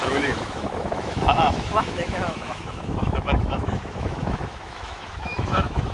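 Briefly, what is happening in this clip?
Small waves washing onto a sandy shore, with wind rumbling on the microphone.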